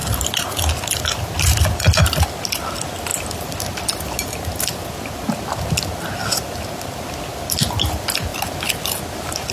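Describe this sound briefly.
Close-up eating of cooked crayfish: shells cracking and snapping as they are peeled by hand, mixed with biting and wet chewing, in irregular clicks and crunches. A faint steady hum runs underneath.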